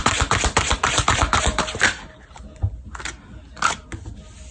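A tarot deck being shuffled by hand: rapid card clicks, about nine a second, ending in a sharp snap about two seconds in. After that come a couple of soft slaps as cards are laid down on a cloth.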